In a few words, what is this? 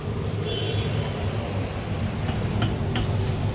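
spatula on griddle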